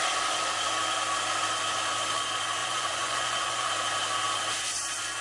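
Ridgid wet tile saw running with a steady motor whine as a concrete tile is fed toward its diamond blade; near the end the sound grows louder as the blade starts into the tile.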